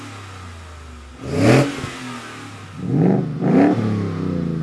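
Ford F-150's 5.0L Coyote V8 running through its exhaust, idling steadily and then revved: one blip about one and a half seconds in, two quick blips a little later, then held at a higher, louder note.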